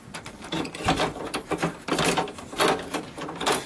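Short plastic clicks and clatters from a hand working the ink cartridges and their blue locking levers in the cartridge holder of a Canon Pixma TS3440 inkjet printer, four or five brief rattles about a second apart.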